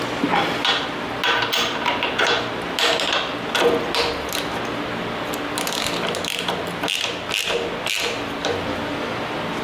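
Irregular short runs of metallic clicks from a wrench tightening an engine temperature sender, its threads coated in sealant, into the marine diesel's cooling system.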